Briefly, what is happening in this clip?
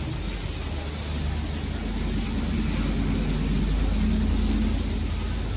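Tropical-storm downpour hissing steadily on the street.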